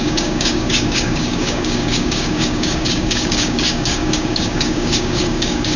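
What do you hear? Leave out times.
Notched chip brush stroking paint along a wooden dowel.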